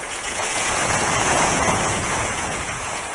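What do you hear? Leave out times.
Skis hissing over wet snow at speed, mixed with wind rushing on the microphone, swelling and easing with each turn.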